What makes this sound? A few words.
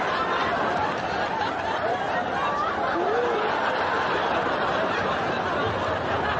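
crowd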